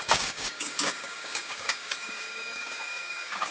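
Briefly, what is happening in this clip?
Electric arc welding on steel scrollwork and frame.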